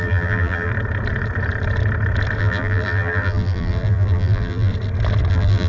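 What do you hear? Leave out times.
Riding noise of a bicycle on a rough village road.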